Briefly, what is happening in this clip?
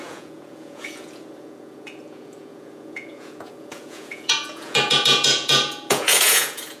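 Metal spoons clinking and scraping against a stockpot.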